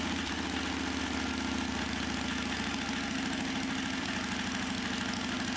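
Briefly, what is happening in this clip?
Carberry V-twin motorcycle engine, built from Royal Enfield Bullet parts, running on its stand with the throttle worked by hand.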